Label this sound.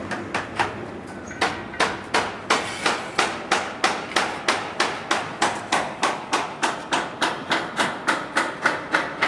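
hammer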